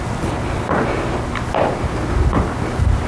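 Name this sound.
footsteps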